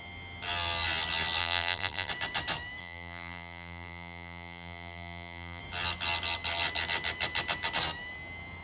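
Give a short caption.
Electric chainsaw chain grinder.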